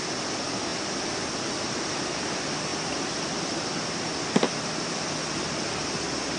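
Steady outdoor ambience: an even rushing noise with a faint high hiss on top. A single sharp click comes about four seconds in.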